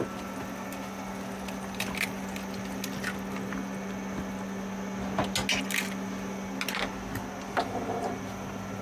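An egg tapped and cracked on the rim of a nonstick frying pan: a quick cluster of sharp clicks about five seconds in, with a few more small taps and clicks from handling the eggs before and after. A steady low hum runs underneath.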